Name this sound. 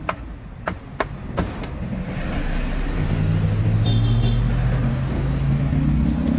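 meat chopping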